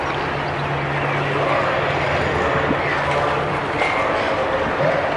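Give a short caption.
Steady harbourside background: a hiss of water and wind under a low boat-engine hum that comes and goes.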